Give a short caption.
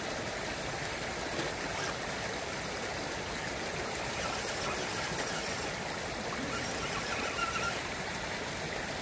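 Shallow, rocky creek running steadily over stones, a constant even sound of flowing water close by.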